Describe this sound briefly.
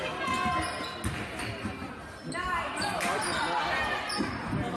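Basketball dribbling on a hardwood gym floor during a game, with voices from the crowd and benches echoing in the large gym.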